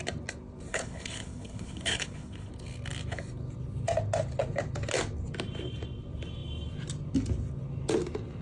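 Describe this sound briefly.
Hard plastic parts of a Kärcher VCH 2 handheld vacuum clicking and knocking as they are handled and fitted together: the filter goes into the dust container and the container onto the body.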